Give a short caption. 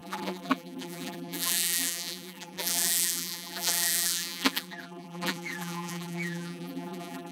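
Power drill run in repeated short bursts into the wooden frame, its motor pitch rising and falling as the trigger is squeezed and released. Knocks and clicks of wood and tools being handled come in between.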